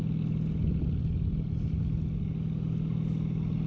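Wind buffeting the microphone under a towed parasail, over a steady low drone from the tow boat's engine.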